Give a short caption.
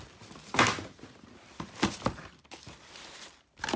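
Shoes and cardboard shoe boxes being handled.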